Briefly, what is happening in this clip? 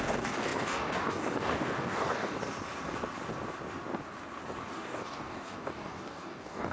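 Freight train of tank cars rolling past at close range: a steady rush and rumble of steel wheels on the rail.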